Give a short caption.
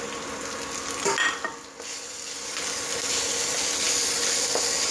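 Minced chicken samosa filling sizzling in a nonstick kadai while a wooden spatula stirs and scrapes it, in many short strokes.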